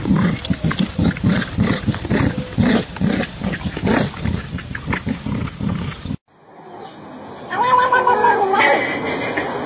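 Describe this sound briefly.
Dogs growling in rapid, rough pulses while tugging on a toy; after a brief gap, a domestic cat gives two long, wavering yowls.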